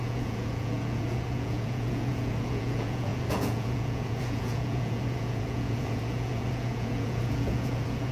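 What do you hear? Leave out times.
Steady low machine hum, with irregular sharp knocks and clicks from a knife slicing cooked pork loin and striking the cutting board.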